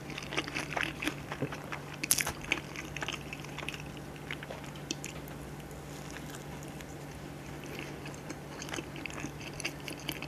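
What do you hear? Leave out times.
Close-up chewing of charcoal-crust tandoori chicken pizza: many small wet clicks and light crunches, with a steady low hum underneath.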